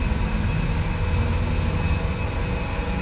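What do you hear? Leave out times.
Align T-REX 470LM electric RC helicopter in flight: a steady high-pitched whine from its motor and rotors.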